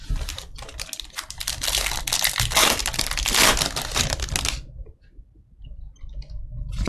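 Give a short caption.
Foil wrapper of a Bowman's Best baseball card pack crinkling and tearing as it is ripped open by hand.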